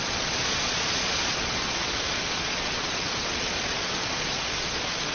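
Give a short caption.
Loud, unchanging static hiss, strongest in the high frequencies, with a few faint steady tones under it: the noise of corrupted audio data.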